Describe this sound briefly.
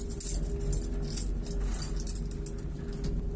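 Passenger lift car in motion.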